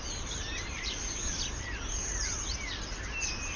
Thamesmead, UK - Birds of Southmere Park Way
Recorded with a stereo pair of DPA 4060s and a Marantz PMD661.